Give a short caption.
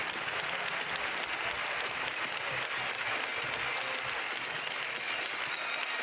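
A large audience giving a standing ovation: steady, continuous applause with no break.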